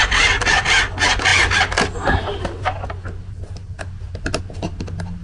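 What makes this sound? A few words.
ball popper toy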